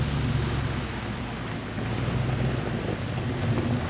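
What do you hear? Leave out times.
First-generation Toyota Sequoia's 4.7-litre V8 running at low speed as the SUV drives slowly down a snow-covered trail toward the microphone. A low, steady engine hum sits under a constant rushing hiss.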